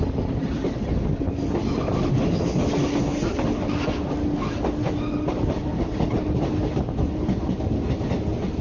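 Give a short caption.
JR Kyushu electric train on the Kagoshima Main Line running, heard through an open window: a steady rumble of wheels on rail with clickety-clack over the rail joints.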